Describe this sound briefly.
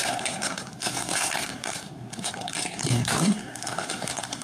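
Foil wrapper of a Pokémon TCG booster pack being torn open and crinkled by hand: a dense, uneven run of sharp crinkles and rips as the cards are worked out of the pack.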